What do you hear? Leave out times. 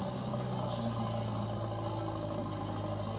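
JCB 3DX backhoe loader's diesel engine working under load as the front loader bucket pushes earth.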